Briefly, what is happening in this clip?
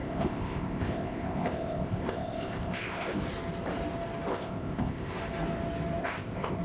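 Goods train of covered box wagons rolling past close by: a steady rumble of wheels on rails with repeated clicks over the rail joints and a thin steady whine throughout.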